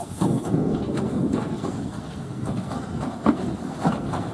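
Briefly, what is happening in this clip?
Steam locomotives working in a station.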